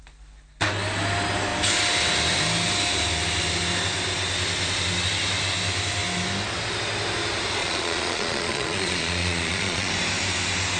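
Shark Lift-Away TruePet corded upright vacuum switched on about half a second in, its motor whine rising briefly and settling to a steady pitch. It then runs steadily, getting brighter a moment later, while it is pushed over thick plush carpet.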